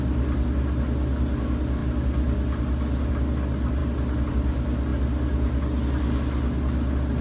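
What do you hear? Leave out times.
A steady low hum that holds an even level without change, with a few faint ticks over it.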